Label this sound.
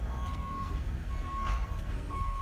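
reversing alarm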